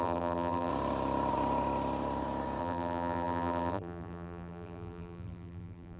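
Small gasoline engine of lawn equipment running steadily, cutting off suddenly about three and a half seconds in. After that only quieter outdoor background noise remains.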